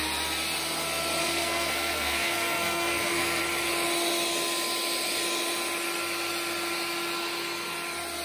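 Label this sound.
vacuum cleaner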